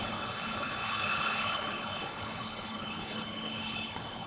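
Radio-controlled scale model of a Bell 47 helicopter in flight: steady rotor and drive sound with a high-pitched whine, swelling a little about a second in, then easing off.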